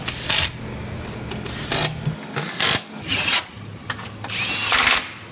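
About five short bursts of mechanical tool noise over a steady low hum, cut off abruptly near the end.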